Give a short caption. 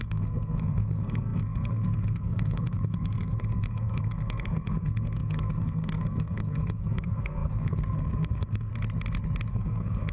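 Wind rumbling over a bike-mounted camera's microphone, with tyre and bicycle noise from riding in a pack on a dirt road.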